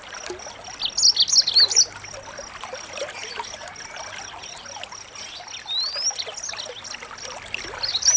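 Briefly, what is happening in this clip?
Small songbirds singing.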